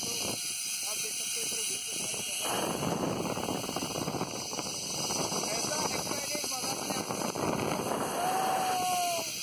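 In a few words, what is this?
wind noise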